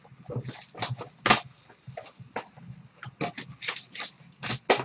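Shrink-wrapped cardboard boxes being handled and set down, the plastic wrap crinkling in irregular rustles with a few sharper knocks.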